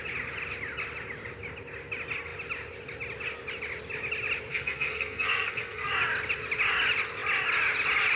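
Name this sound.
bird flock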